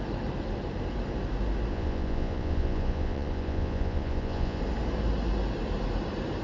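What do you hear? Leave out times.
Car driving slowly, heard from inside the cabin.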